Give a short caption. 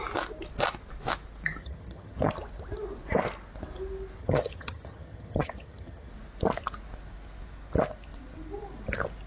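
Close-miked mouth sounds.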